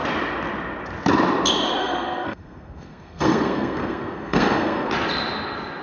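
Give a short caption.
Tennis rallies.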